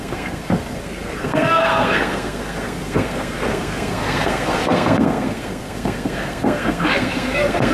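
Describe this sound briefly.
Single voices shouting in a large hall.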